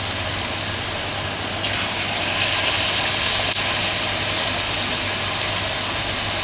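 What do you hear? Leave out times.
Saltfish fritter batter frying in hot oil in an aluminium pot: a steady sizzling hiss with scattered sharp pops and clicks.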